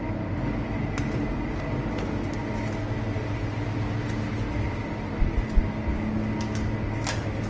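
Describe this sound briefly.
Steady electrical hum of kitchen equipment with scattered clicks and knocks of handling.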